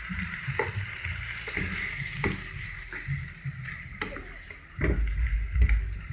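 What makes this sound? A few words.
stir-frying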